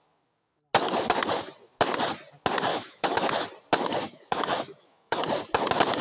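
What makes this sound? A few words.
pistol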